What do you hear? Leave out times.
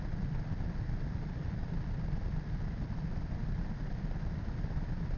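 Ultralight trike's pusher engine and propeller running steadily in cruising flight, mixed with wind rushing over the microphone: a constant low rumble that does not change.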